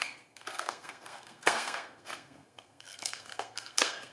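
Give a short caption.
Unboxing handling noise: thin plastic packaging bags crinkling and rustling, with irregular clicks and knocks of a hard plastic insert tray and small parts being picked up and set down on cardboard and a wooden floor.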